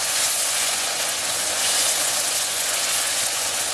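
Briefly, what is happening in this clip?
Peppers, tomatoes and sausage sizzling in a wok, with a steady frying hiss, while a metal spatula scrapes and clicks against the pan as they are stirred.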